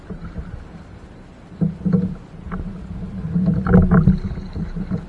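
Fishing kayak being paddled: paddle strokes in the water with separate knocks on the hull, and a loud cluster of knocks and splashes about three and a half seconds in.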